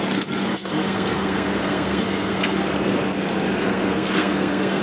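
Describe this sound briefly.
Keys jangling and clicking in the hand and at a door, over a steady machine hum.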